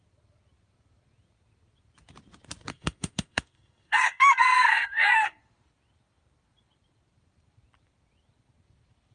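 Red junglefowl rooster beating its wings in a quick run of claps that speed up and grow louder, then giving one short crow of about a second and a half, broken into a few notes.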